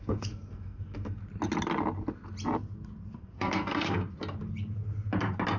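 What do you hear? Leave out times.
Scattered metallic clicks, knocks and squeaks of spanner work on a bonnet gas strut's mounting bolts and fittings, over a low steady hum.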